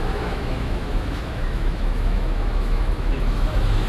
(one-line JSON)
{"title": "仁愛區, Keelung City - Walking on the road", "date": "2016-07-16 18:16:00", "description": "from the station, Walking on the road, Traffic Sound, Footsteps", "latitude": "25.13", "longitude": "121.74", "altitude": "10", "timezone": "Asia/Taipei"}